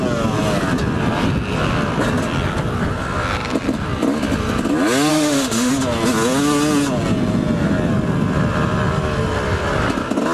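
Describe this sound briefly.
Yamaha YZ250 two-stroke motocross bike engine being ridden hard, revving up and dropping off again and again as the throttle is opened and closed through jumps and corners. The microphone is right on the bike, with brief bursts of rushing hiss.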